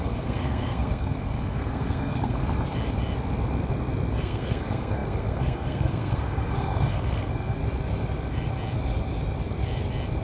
Soundscapes > Nature
A blend between nature and artificial industry. I used the sounds from my fish tank filter and a pond outside near the road. I included fade in and fade out effects to make the looping ease in. I also made the hum of the fish tank filter cater towards the left headphone channel. I wanted the sound to come off as uncanny and anxious. I am a beginner so it is probably not perfect but I hope you enjoy it anyways :)